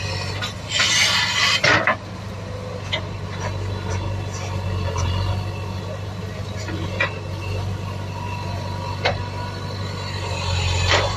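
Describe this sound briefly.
Plastic toy front loader scraping into a sand pile and tipping sand into a plastic toy dump truck: gritty scrapes, sand pouring and light plastic knocks several times, over a steady low hum.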